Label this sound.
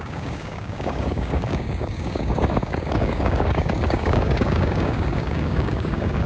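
boat wind noise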